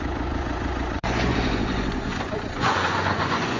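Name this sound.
car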